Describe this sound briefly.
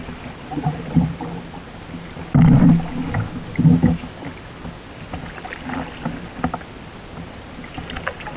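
Canoe being paddled: paddle strokes swishing in the water.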